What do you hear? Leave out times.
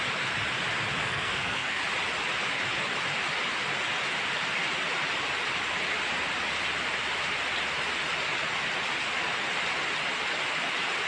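Heavy rain pouring steadily, splashing onto wet pavement and into puddles, a dense, even hiss.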